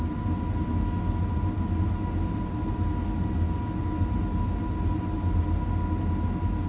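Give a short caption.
Electric multiple-unit train standing still.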